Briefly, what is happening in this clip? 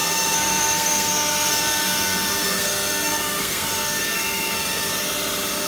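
Four-spindle CNC wood router cutting grooves into a laminated wood panel: a steady rushing machine noise.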